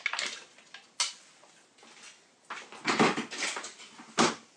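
Knocks and light clatter of ingredient packages and a tub being handled and set down on a kitchen countertop, the loudest knock about three seconds in and a second one just over a second later.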